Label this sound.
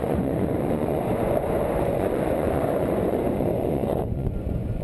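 wind noise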